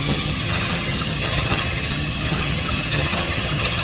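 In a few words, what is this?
hand mixer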